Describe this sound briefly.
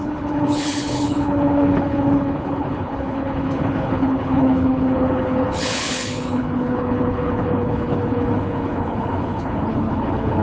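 Diesel locomotive engine running steadily as the train rolls along the rails.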